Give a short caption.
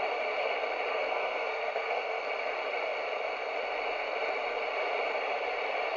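FM radio receiver hissing with static on the CB freeband between transmissions.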